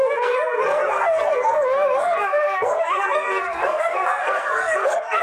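Two huskies howling together in long, wavering calls that slide up and down in pitch, overlapping with no pause.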